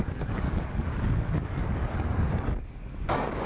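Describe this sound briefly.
Wind buffeting an action camera's microphone during paraglider flight: a loud, steady, rumbling rush.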